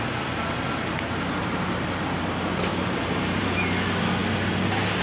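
Steady outdoor background noise with the low hum of a vehicle engine, which grows a little stronger about halfway through, and a few faint clicks.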